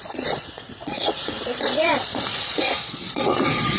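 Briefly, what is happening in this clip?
Chicken pieces frying in oil in an aluminium wok, stirred and scraped with a metal spatula.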